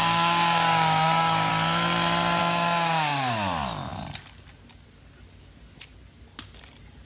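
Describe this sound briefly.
Stihl FS85 two-stroke trimmer engine driving a hedge trimmer attachment.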